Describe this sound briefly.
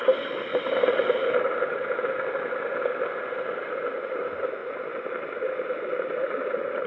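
Underwater scuba breathing.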